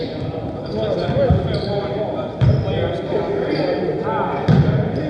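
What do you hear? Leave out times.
Basketballs bouncing on a hardwood gym floor, with players' voices echoing in the large hall.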